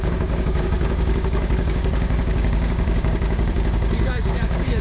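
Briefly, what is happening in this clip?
Harley-Davidson CVO Road Glide's 131-cubic-inch V-twin running steadily at idle just after being started, with voices talking over it.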